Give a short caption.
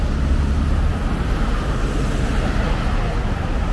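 City road traffic.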